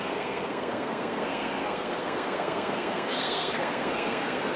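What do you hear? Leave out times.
Lake water lapping steadily at the shore.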